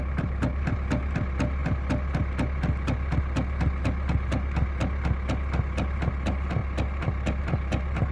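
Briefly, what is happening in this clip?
Tractor engine running steadily under a fast, even clatter from a BVL Topstar block cutter's serrated knife as it cuts down through straw bales.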